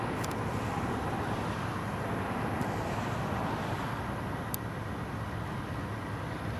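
Jet engines of an American Airlines Airbus A320-family airliner running as it rolls along the runway: a steady rush of noise with a faint whine, growing slightly louder near the end.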